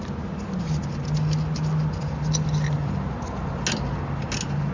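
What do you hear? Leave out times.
Light, irregular metal clicks of a hand wrench tightening the 14 mm bolts on a rear brake caliper, over a steady low hum.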